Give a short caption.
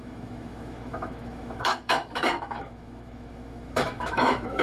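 Dishes and bowls clattering and clinking as a mixing bowl is fetched from the kitchenware.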